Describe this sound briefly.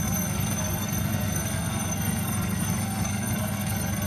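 Electric vacuum pump running with a steady, quite noisy drone, pumping the air out of a bell jar, while the electric bell inside keeps ringing continuously above it.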